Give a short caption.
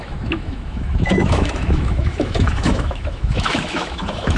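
Wind buffeting the microphone over small waves lapping and slapping against an aluminium boat's hull, with irregular little knocks and splashes.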